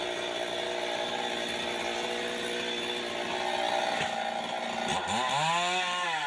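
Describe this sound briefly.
Stihl MS 382 two-stroke chainsaw running steadily.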